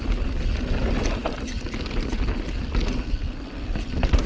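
Mountain bike descending a dusty dirt downhill trail: tyres running over the dirt and the bike rattling, with sharp knocks over bumps and wind rumbling on the microphone.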